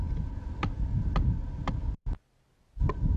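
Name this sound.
adze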